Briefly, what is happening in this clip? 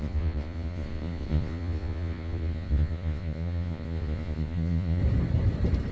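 Train running on rails.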